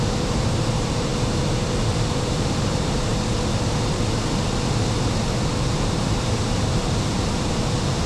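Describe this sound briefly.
Steady rushing noise in the machine room of an E 94 electric locomotive under way, its cooling blowers running, with a faint steady hum.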